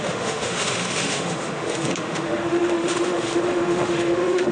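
Amtrak passenger train rolling slowly to a stop, heard from inside the coach: low running noise with a few sharp clicks, and a steady brake squeal that comes in about two seconds in and grows louder near the end.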